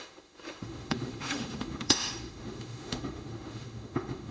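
Kitchen handling noise: a few light knocks and one sharp, ringing clink of a dish or utensil about two seconds in, over a low steady hum.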